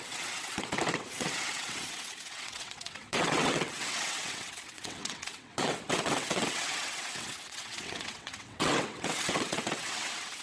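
Aerial fireworks display: four loud shell bursts, near the start, about three and a half seconds in, about five and a half seconds in and about eight and a half seconds in, with steady crackling of burning stars between them.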